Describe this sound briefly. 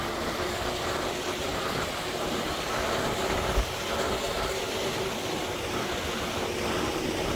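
Heavy road-construction machinery working gravel.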